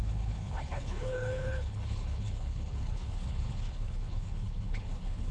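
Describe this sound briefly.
A 40-year-old trawler's inboard engine running steadily under way, a loud deep drone.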